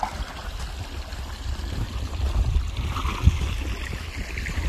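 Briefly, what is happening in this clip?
Wind buffeting the microphone as a low, uneven rumble, over a faint steady rushing hiss of outdoor ambience.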